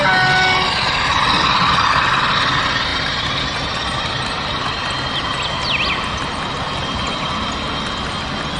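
Model train running on a layout, a steady rumble throughout. A stepped, horn-like tone ends just after the start, and a brief high squeal comes about six seconds in.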